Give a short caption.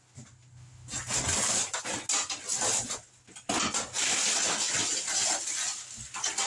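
Demolition noise: irregular bouts of scraping, cracking and clattering as old wood wall paneling and debris are pulled off and handled, broken by a few short pauses.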